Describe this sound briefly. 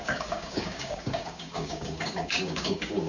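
Wet Alaskan malamute puppy's paws padding and scrabbling on the floor of an empty bathtub.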